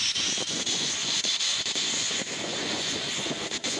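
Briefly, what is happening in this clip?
Panavia Tornado's twin RB199 turbofan engines running as the jet taxis.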